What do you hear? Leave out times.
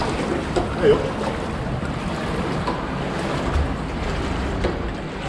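Steady sloshing and splashing of someone wading through shallow water in a concrete culvert.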